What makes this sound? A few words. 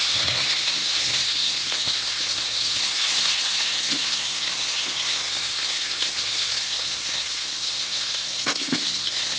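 frying onions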